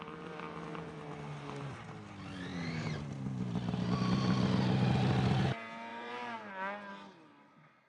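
Snowmobile engines revving as the sleds climb through deep powder, the pitch rising and falling with the throttle. One sled passes close by, loudest about four to five seconds in; the sound then cuts off suddenly and a more distant sled revs and fades away.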